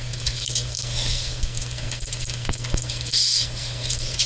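Typing on a computer keyboard: light, irregular key clicks over a faint steady low hum, with a brief soft hiss about three and a half seconds in.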